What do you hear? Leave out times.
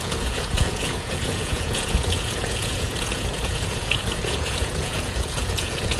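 Rainwater trickling down a house downspout into a corrugated drain pipe, with many fine drips.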